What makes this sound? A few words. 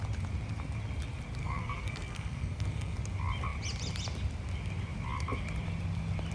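frogs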